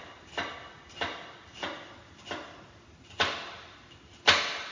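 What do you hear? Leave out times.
Chef's knife slicing an onion on a cutting board.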